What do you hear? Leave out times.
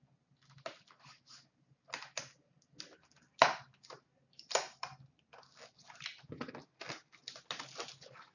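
A hockey card hobby box being opened and its packs torn apart by hand.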